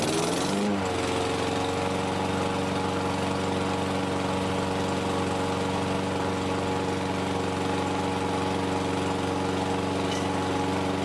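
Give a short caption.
Toro Recycler 22-inch mower engine pull-started.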